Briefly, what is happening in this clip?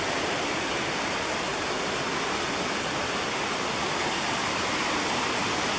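Rushing water of a small creek waterfall cascading over rocks.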